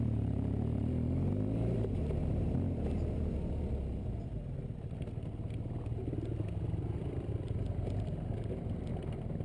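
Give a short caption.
Motorcycle engine running, heard from the riding bike.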